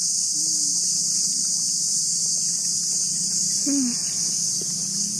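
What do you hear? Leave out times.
A chorus of insects drones continuously at a high pitch.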